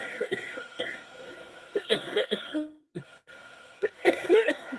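A woman coughing close to the microphone, in several short bouts. The sound cuts out briefly about halfway through.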